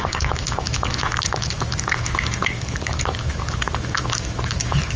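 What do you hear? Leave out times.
Cat eating soft wet food: rapid, wet chewing clicks.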